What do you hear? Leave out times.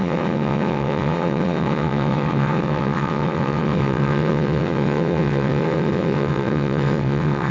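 Rebuilt Yamaha 1100 four-stroke engine running out of the boat on a stand on its first start.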